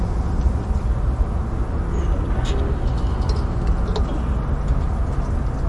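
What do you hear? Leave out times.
Coolant running out of an open radiator drain as a steady noise, with a few light clicks and knocks of handling along the way.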